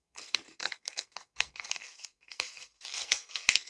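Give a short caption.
A sheet of green origami paper crinkling and rustling in quick irregular bursts as fingers fold and press its creases, shaping it into a box.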